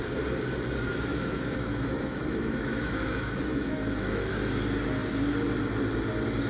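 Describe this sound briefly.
Kawasaki Z800's inline-four engine running steadily as the motorcycle rides slowly through traffic, its note shifting a little.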